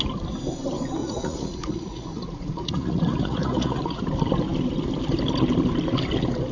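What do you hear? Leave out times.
Scuba diver breathing through a regulator underwater.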